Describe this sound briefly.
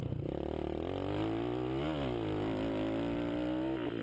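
Mini dirt bike's small engine being ridden hard, revving up and falling back again and again as the throttle is worked through the turns and straights.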